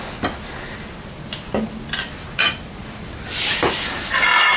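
Hand EMT conduit bender and metal tube being worked on a concrete floor: a few light metallic clicks, then about three and a half seconds in a rasping scrape, followed near the end by a louder metal scrape with a ringing tone.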